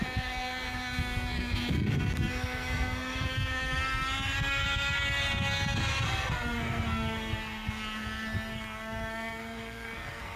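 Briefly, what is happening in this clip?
Cox .049 Tee Dee two-stroke glow engine buzzing steadily at a high pitch on a model airplane in flight.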